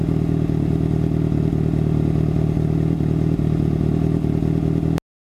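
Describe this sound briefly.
A 2013 Kawasaki ZX-6R 636 inline-four running through a Racefit slip-on exhaust. It is held at raised revs with the pitch slowly climbing.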